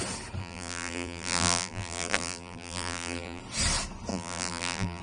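Hands kneading flour and cooked dal into stiff dough in a steel bowl: faint rubbing and squishing that swells twice, with a couple of light clicks.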